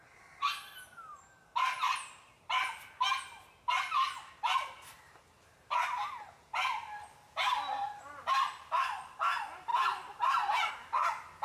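A dog barking repeatedly in short barks, about two a second, starting just under half a second in.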